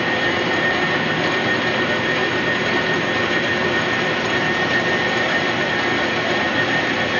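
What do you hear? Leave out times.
Metal lathe running steadily while a cutting tool machines a black soft-plastic cylinder, a constant machine noise with a steady high whine over it.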